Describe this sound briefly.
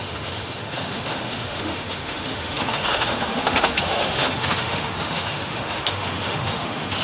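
Non-woven garden fabric rustling and crinkling as it is handled inside a plastic laundry hamper.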